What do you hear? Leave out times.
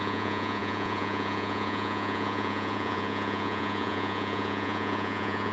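Ashok Leyland truck's diesel engine heard at its short tailpipe.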